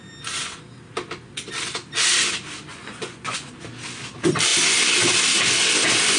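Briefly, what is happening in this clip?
Metal tools and parts clinking and clanking during work on an engine's mounts.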